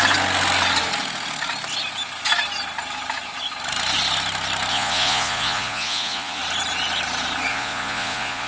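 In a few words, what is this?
tractor engine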